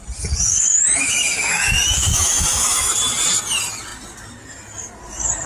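Radio-controlled on-road car running on an asphalt circuit, its high whine rising and falling in pitch as it speeds up and slows through the corners, fading after about four seconds.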